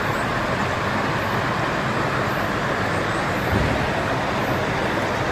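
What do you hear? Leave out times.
Steady rushing of a stream's flowing water.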